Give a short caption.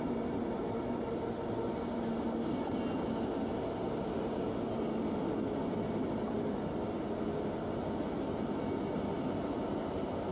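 Class 390 Pendolino electric train running through on the main line: a continuous rumble of wheels on rail with steady electric tones, slowly easing as the last coaches pass.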